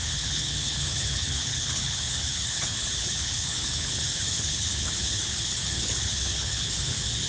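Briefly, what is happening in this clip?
Steady outdoor background hiss with a low rumble underneath.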